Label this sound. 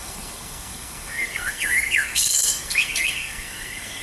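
bird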